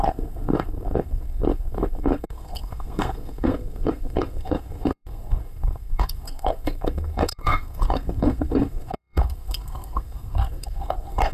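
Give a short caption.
Close-miked biting and chewing of a crunchy dessert: a steady run of crisp crunches with wet mouth sounds and a few sharper, louder bites. The sound drops out briefly a few times.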